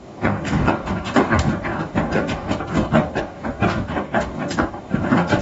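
Hoover Dynamic washing machine's drum starting to turn less than half a second in, with wet laundry tumbling and water sloshing, and irregular clicks and knocks.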